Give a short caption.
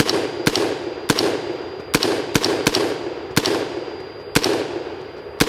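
Brownells BRN-Proto, a replica of the late-1950s Armalite AR-15 prototype, firing 5.56 mm ball in rapid semi-automatic fire.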